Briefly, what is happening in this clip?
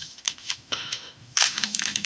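Plastic wrestling action figures being handled and knocked about close to a phone's microphone: irregular clicks, clacks and rustling, with a few louder knocks.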